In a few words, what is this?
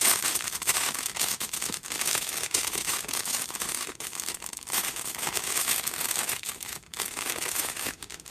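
plastic wrap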